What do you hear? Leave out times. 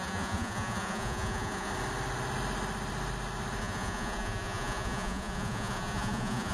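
Boat engines running steadily under way, heard from aboard a landing craft.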